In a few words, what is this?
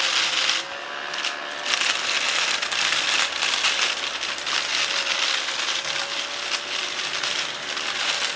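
vacuum cleaner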